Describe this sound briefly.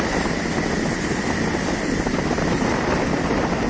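Heavy ocean surf breaking and washing over breakwater rocks, a loud steady rush that swells and eases, with wind buffeting the microphone.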